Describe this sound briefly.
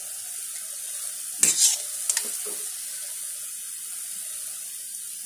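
Sweet seedai, small rice-flour dough balls, deep-frying in hot oil in a steel kadai, with a steady sizzle. A slotted steel spoon clinks and scrapes against the pan as the golden balls are stirred and scooped out.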